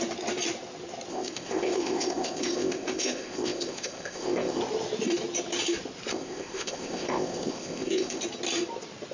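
Small metal parts of a diesel fuel pump clicking and tapping as they are handled and fitted by hand, with sharp clicks scattered throughout. Underneath runs a low hum that comes and goes.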